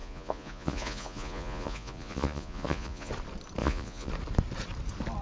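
Footsteps of several people walking on a dry, leaf-littered dirt trail, an irregular run of crunching and scuffing steps.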